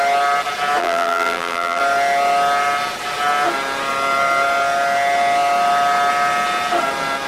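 Prost-Acer AP04's Acer-badged Ferrari 3-litre V10, heard onboard at full throttle down a straight. The pitch climbs slowly in each gear and is broken by three quick upshifts, each gear held longer than the one before.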